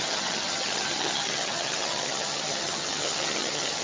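Steady, even rush of flowing water, with faint voices chattering in the background.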